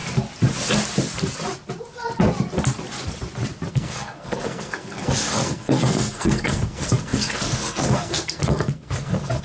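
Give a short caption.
Large cardboard model-kit box being handled and opened: cardboard scraping and rustling as the lid slides off, with several sharp knocks and thumps of the box against the wooden table.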